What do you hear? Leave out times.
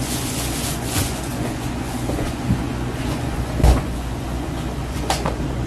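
Kitchen knocks and clicks.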